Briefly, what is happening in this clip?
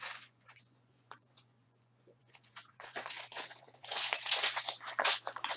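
Light handling clicks and short swishes.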